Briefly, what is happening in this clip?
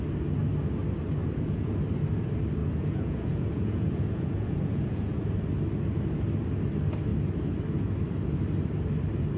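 Steady low rumble of cabin noise inside a Boeing 787-9 airliner in flight, airflow and engine noise heard through the cabin, during the descent toward landing.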